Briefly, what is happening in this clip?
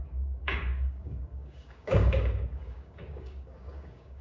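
Pool shot.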